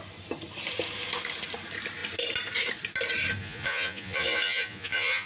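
Boiled, mashed vegetables tipped into a hot pan of spiced onions and capsicum, sizzling. From about halfway through, a steel ladle stirs them in with repeated scrapes against the pan.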